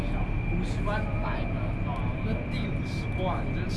from Minquan West Road station to Shilin station, Sony PCM D50 + Soundman OKM II
Taipei City, Taiwan, 10 September 2013, 16:44